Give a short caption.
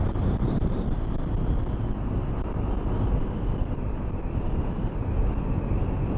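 Kymco KRV 180 scooter's single-cylinder engine running steadily while under way, with heavy wind noise on the microphone.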